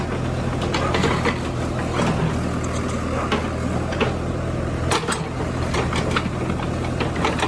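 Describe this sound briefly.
JCB 3DX backhoe loader's Kirloskar diesel engine running steadily under load while the backhoe digs, with frequent knocks and scraping of the steel bucket against earth and stones.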